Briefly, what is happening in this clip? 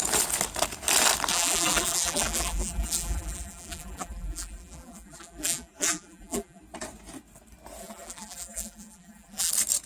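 Small plastic wrappers crinkling and tearing as they are peeled open by hand. The sound comes in irregular bursts of rustling and short snaps, with quiet gaps between them.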